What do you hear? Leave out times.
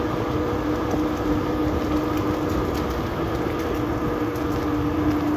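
Bicycle rolling on wet asphalt.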